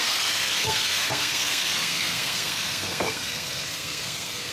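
Hot-oil baghar of fried onions sizzling as it hits the pot of haleem, loud at first and slowly dying down. A few light knocks sound over the sizzle.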